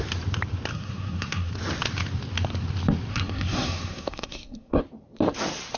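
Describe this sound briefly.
Irregular knocks and thumps, about six of them, over faint rustling.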